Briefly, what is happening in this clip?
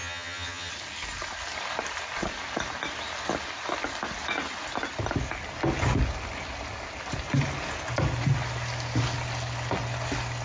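Pork and long beans sizzling in a nonstick frying pan while a wooden spatula stirs them.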